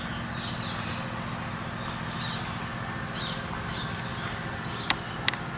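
A steady low mechanical hum with faint, short high chirps over it. Two sharp clicks close together a little after four and a half seconds in, and a fainter one near the end.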